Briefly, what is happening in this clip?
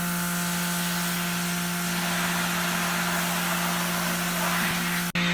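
Electric pressure washer running, its motor and pump humming with a steady tone under the hiss of a jet from a white 40-degree tip spraying into a filling 5-gallon bucket.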